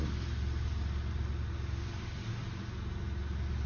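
Steady low rumble of a running car engine, even throughout with no rise or fall.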